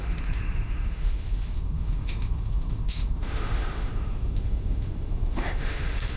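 Steel handcuffs clicking and ratcheting as they are closed around the wrists: a handful of sharp metal clicks, the loudest a little under three seconds in, over a steady low hum.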